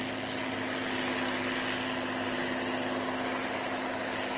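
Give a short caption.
Diesel engine of a large articulated tractor running steadily under load while pulling a wide seedbed cultivator, with the noise of the implement working the soil.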